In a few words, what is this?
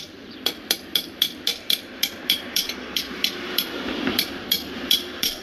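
hammer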